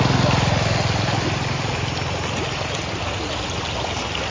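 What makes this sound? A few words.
water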